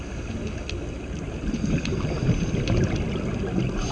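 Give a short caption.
Scuba breathing underwater through a regulator.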